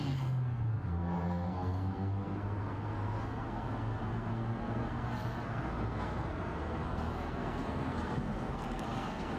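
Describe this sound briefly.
Street traffic passing: a car goes by.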